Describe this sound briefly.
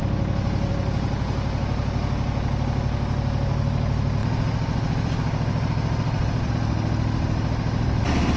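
Wood-Mizer LT40 portable band sawmill running steadily between cuts.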